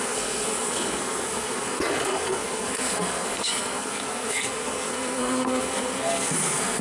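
Many honeybees buzzing steadily around opened hives during a honey harvest, with scattered clicks and knocks of handling.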